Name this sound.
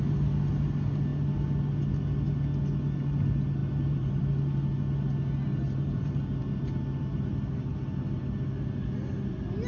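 jet engine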